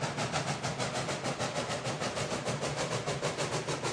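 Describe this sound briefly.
Denver & Rio Grande Western #488, a K-36 narrow-gauge steam locomotive.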